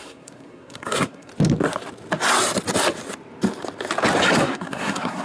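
A cardboard shipping case being handled and emptied: the cardboard scrapes and rustles, and shrink-wrapped card boxes slide out. There is a thump about one and a half seconds in, with longer stretches of scraping near the middle and towards the end.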